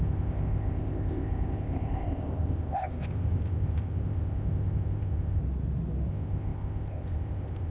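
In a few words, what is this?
vehicle engine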